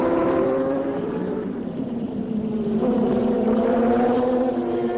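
Racing superbike engines running at high revs as the bikes pass through a corner. One engine note falls away about two seconds in, and another comes up about a second later.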